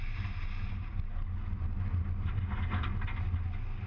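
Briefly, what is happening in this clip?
Acura Integra Type R's 1.8-litre VTEC four-cylinder engine pulling hard as the car launches and drives a dirt rallycross course, with wind noise on the microphone.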